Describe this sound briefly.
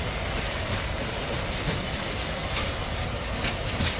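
Empty open freight wagons rolling past on the rails: a steady rumble with the clickety-clack of wheels over rail joints and scattered clanks.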